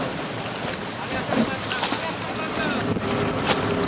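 Wind buffeting the microphone of a camera on a moving boat, over a steady rush of water along the hull.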